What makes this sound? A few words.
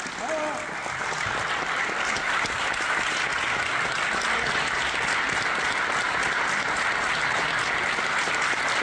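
applause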